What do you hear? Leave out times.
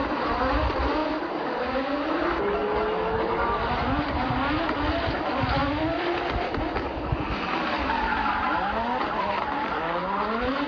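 Audi Sport Quattro rally car's turbocharged five-cylinder engine at full throttle, its pitch climbing again and again as it accelerates hard through the gears.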